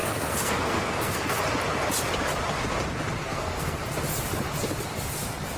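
Narrow-gauge sugar cane train running by on its 2 ft tramway track, a steady rumble of wheels and cane bins with faint clicks from the rails, easing a little near the end as it draws away.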